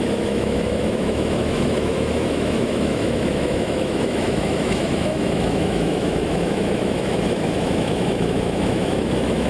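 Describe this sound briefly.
Go-kart engine running under load, heard loud and close from onboard. Its pitch rises and falls slowly with the throttle through the corners, under a dense steady noise.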